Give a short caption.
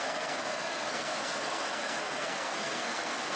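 Hail mixed with rain pelting down: a steady, dense hiss of many small impacts.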